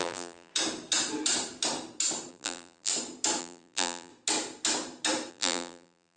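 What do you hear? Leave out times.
Hammer blows on the keyboard stand's iron slide rail and wooden board, knocking the rail loose.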